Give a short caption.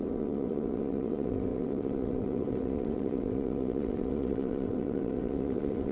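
Steady electrical hum with a buzzing stack of overtones that holds level throughout, the kind given off by mains-powered equipment.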